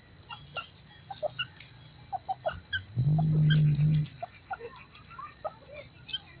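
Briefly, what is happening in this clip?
Grey francolins foraging on stony ground among dry leaves: faint, scattered clicks and rustles of pecking and scratching.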